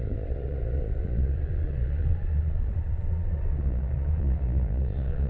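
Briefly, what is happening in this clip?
Airbus A321neo's twin jet engines spooling up for a rolling takeoff (a turn and burn): a steady deep rumble.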